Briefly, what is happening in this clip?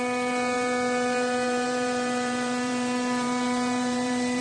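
CNC router spindle running at a steady pitch while its bit cuts grooves into a wooden door panel.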